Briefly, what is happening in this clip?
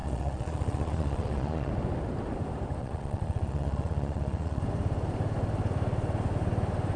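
Royal Enfield Hunter 350's single-cylinder engine running on the move, heard close from the riding position.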